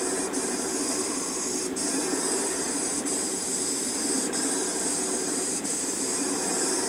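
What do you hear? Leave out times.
Paint spray gun spraying roof tiles.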